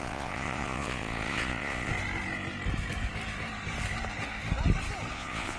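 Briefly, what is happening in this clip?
Honda CR250 single-cylinder two-stroke motocross engine running and revving under throttle as the bike is ridden over sand and dirt.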